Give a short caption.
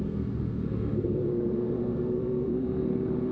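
Motorcycle engine running steadily under way.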